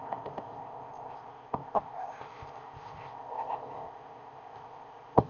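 A steady low hum with light clicks and taps: two short clicks about one and a half seconds in, and a louder cluster of sharp clicks near the end.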